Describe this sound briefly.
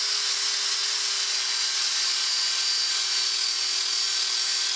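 Angle grinder with a sanding pad running with a steady whine while sanding a wooden wand on the lathe.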